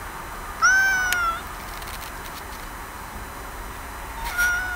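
Black cat meowing twice: two short meows with a slightly falling pitch, about three and a half seconds apart, the first one louder.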